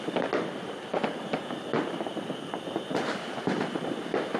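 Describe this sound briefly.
Fireworks and firecrackers going off in many places at a distance.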